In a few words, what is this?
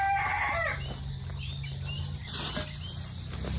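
rooster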